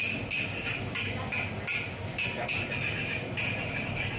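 Metal spatula striking and scraping a wok while stir-frying char kway teow noodles: about seven irregular clanks, each ringing briefly.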